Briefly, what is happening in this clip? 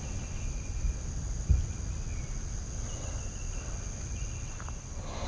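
Steady, high-pitched chorus of crickets.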